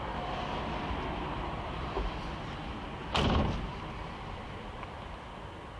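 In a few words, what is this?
car door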